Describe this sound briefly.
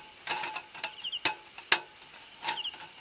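Night chorus of crickets.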